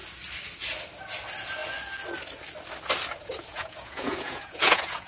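Hissing spray from a nozzle blowing out a soaped engine bay, coming in uneven bursts, with a sharp louder burst near the end.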